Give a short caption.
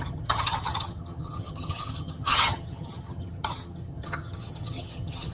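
Paper cupcake liners being pulled apart and handled, crinkling and rustling in three short bursts with lighter rustles between.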